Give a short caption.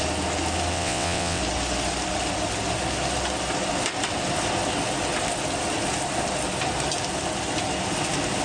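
Meat steaks sizzling steadily on a hot flat steel griddle, with a low engine hum from passing traffic underneath.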